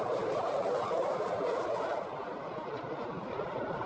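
Loud, steady jet noise from a USAF F-16 fighter flying past, easing slightly about two seconds in.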